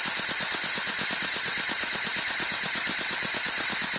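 Battery-powered toy AK-47 BB gun firing on automatic: a loud, rapid, even clatter of its electric mechanism cycling, many strokes a second, without a break.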